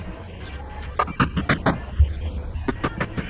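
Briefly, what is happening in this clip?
Rubber mallet striking the setting tool on top of a mountain bike fork's steerer tube, driving a star nut down inside: about ten sharp knocks in uneven clusters.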